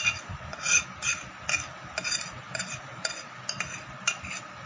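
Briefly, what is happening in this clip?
Metal spoon scraping cake batter from a glass bowl into a metal cake tin, with repeated irregular clinks of the spoon against the glass and the tin.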